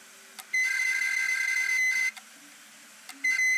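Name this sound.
hard drive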